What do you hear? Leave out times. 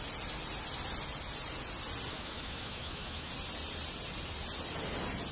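High-pressure washer jet spraying water onto truck tyres and a trailer's side panel: a steady hiss.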